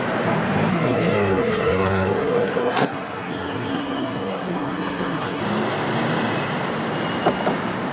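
Street traffic noise from passing cars, with a steady tone for about two seconds. About three seconds in comes a sharp clack as a payphone handset is hung up, and there are two light knocks near the end.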